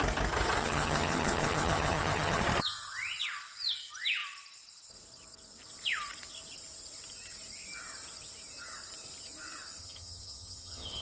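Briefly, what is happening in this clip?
Birds chirping.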